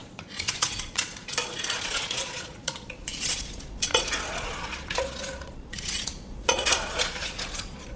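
Metal ladle scraping and clinking against a pan while mussels and clams are spooned into a copper serving pan, with shells clattering. The clinks and scrapes are short and irregular.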